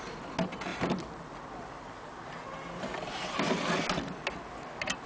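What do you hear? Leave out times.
Scattered knocks, clicks and rustling from handling the wooden cabinet of an antique Willcox & Gibbs sewing machine and its hinged door.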